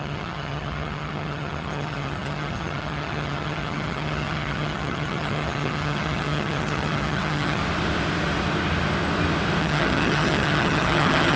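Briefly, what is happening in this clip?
A 2M62UM twin-section diesel locomotive hauling a freight train.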